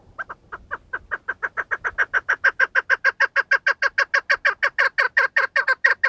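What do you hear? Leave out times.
A caged chukar partridge giving its rallying call: a long run of short, clucking 'chuk' notes.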